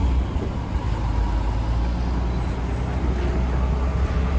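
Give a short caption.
Diesel articulated lorries running at low speed as they roll past and turn in.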